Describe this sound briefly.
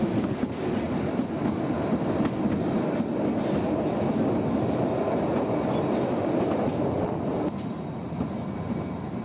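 Kalka–Shimla narrow-gauge toy train running along the track, heard from an open carriage window: a steady rumble of wheels on rails with clickety-clack.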